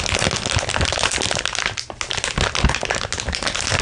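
Clear plastic packaging bag crinkling and crackling as it is squeezed and pulled at by hand, with a brief lull about two seconds in.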